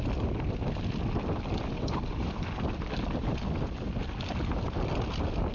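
Wind buffeting the camera microphone as a Mondraker Foxy enduro mountain bike rolls down a rocky dirt trail, with a steady rumble of tyres over the ground and scattered small clicks and rattles from stones and the bike.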